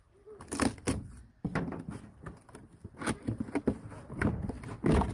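Cardboard box being opened by hand: flaps pulled back and cardboard tearing and scraping in a string of short rips and rustles, with a heavier thump near the end.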